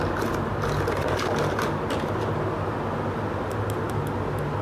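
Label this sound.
plastic toys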